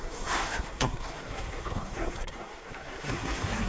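Wind rumbling on the microphone aboard a small fishing boat, with a short rushing noise and then a sharp knock about a second in as fishing rods are shifted out of the way, and a few lighter knocks of gear after.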